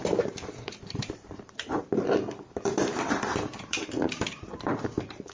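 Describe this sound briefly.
A utility knife slitting the packing tape on a cardboard box, with tearing, paper and cardboard rustling, and the flaps being opened: irregular ripping and scraping rasps in short runs.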